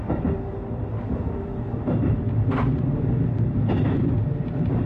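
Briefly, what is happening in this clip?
Train running along the track, heard from inside the cab.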